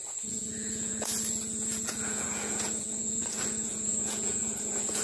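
Insects trilling steadily at a high pitch in the woods, over a low steady drone, with one sharp click about half a second in.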